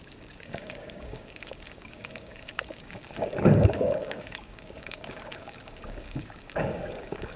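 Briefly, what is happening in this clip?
Muffled underwater sound picked up by a submerged action camera: water noise with many faint scattered clicks and a few louder low surges of water movement.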